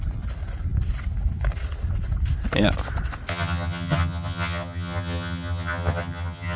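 Scattered crunching steps on frozen, snow-covered pasture, over a steady low rumble of wind on the microphone.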